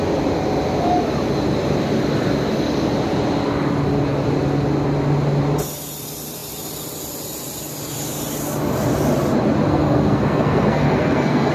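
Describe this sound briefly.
A locomotive coupled to the train runs steadily close by.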